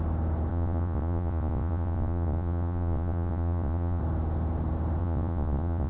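Cessna 172 Skyhawk's piston engine and propeller droning steadily in cruise, heard from inside the cabin.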